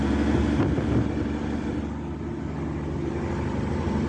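Semi-truck diesel engine running steadily, heard from inside the cab. Its low hum shifts about a second in.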